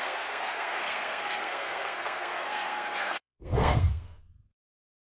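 Football stadium crowd noise, steady, which cuts off abruptly about three and a half seconds in. A loud whoosh transition effect follows, sweeping from high down into a low rumble and fading within about a second, then silence.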